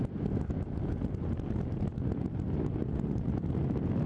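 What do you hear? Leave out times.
Wind buffeting a helmet-mounted microphone on a moving motorcycle: a loud, rough, steady rumble of wind noise that gets through the extra foam wrapped around the mic.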